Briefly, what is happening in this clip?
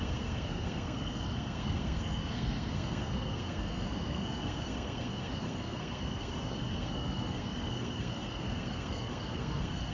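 Crickets chirping on a summer night: a steady high trill with evenly repeating pulsed chirps above it, faint, over a low, even background noise.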